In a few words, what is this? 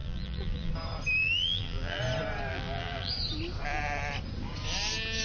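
sheep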